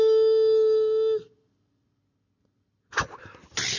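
A buzzer sounding one steady, unwavering tone that cuts off sharply about one and a half seconds in, followed near the end by a sudden burst of noise.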